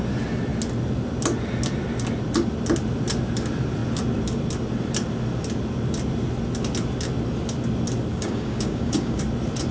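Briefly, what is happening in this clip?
Screwdriver driving a small screw to fix the tuner onto a diddley bow.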